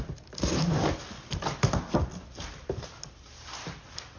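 Large cardboard shipping box being handled and worked open: a drawn-out cardboard rasp about half a second in, then a run of irregular knocks and rustles that tail off.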